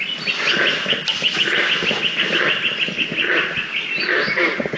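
A bird calling: a rapid even trill of short high chirps, about eight a second, lasting two to three seconds, with a few other scattered bird chirps after it.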